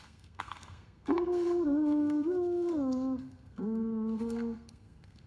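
A man humming a short tune: a held note that steps up and then slides down over about two seconds, then, after a brief pause, one more held note. A few soft clicks come before the humming.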